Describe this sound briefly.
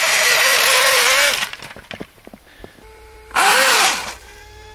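3D-printed RC snowmobile running across snow on a 3S LiPo.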